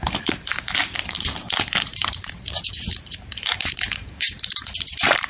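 Hockey trading card pack's wrapper being torn open by hand: irregular crinkling and tearing, with one louder rip near the end.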